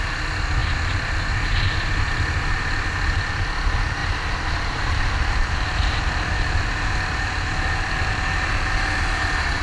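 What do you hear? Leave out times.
Honda CBR500R parallel-twin motorcycle engine running steadily while riding along, with wind noise on the microphone.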